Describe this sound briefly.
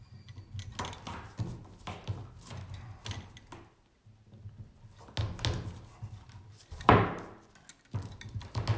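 Scattered rustling and clicking of round reed spokes and a woven reed basket base being handled, as a reed tail is worked through the spokes.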